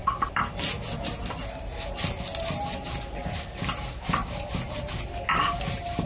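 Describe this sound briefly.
Leaf stalks being snapped and torn off kohlrabi bulbs by hand, with crinkling of a plastic sheet: a run of sharp snaps.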